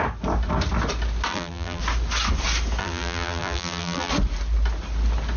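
Old Thetford Aqua Magic plastic RV toilet being lifted off its floor flange and set down into a plastic trash bag: clunks and scrapes of the plastic toilet against the crinkling bag, with a thud about four and a half seconds in.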